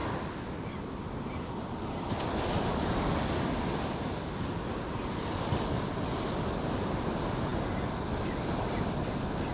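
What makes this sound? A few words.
ocean surf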